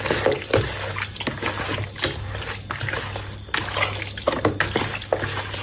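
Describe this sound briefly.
Wet squelching and slapping as bare hands knead raw chicken pieces in an oily spice marinade, in an irregular stream of short smacks.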